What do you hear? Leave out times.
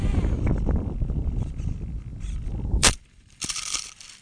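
Crash-landing of a foam RC plane recorded by its onboard camera: wind rushing over the microphone in flight.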